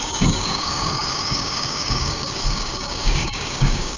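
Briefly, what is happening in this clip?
Soft fizzing of a carbonate sample reacting with hydrochloric acid as drops fall in from a plastic pipette, giving off carbon dioxide.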